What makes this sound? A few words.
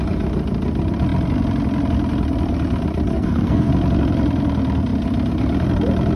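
boat engine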